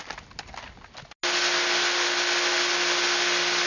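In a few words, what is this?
horse hooves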